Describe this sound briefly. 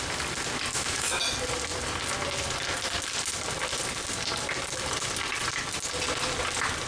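Thread-coated paneer rolls deep-frying in hot oil: a steady sizzle full of fine crackling, with a slotted metal spoon clicking against the pan now and then.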